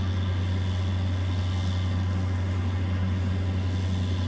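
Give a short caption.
Dewulf RA 3060 self-propelled potato harvester at work.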